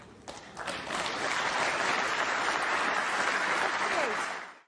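A few sharp clicks of snooker balls, then a snooker audience applauding, which greets a century break; the applause cuts off suddenly near the end.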